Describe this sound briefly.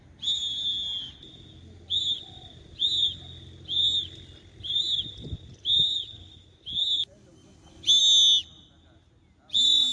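A whistle blown in about twenty short, high blasts to pace the group's exercise repetitions.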